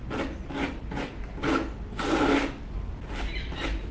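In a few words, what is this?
mortar scraping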